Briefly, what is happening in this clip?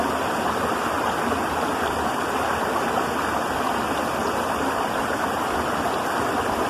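Shallow creek water running steadily over and between rocks, a continuous babbling rush.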